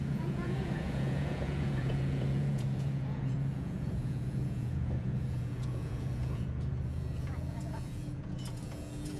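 A vehicle engine running steadily, its low hum shifting in pitch about three seconds in, with voices in the background.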